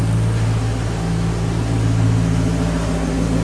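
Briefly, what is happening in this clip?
Maserati Quattroporte's 4.2 V8 idling steadily just after an oil change, with the oil warning light out and the engine sounding good.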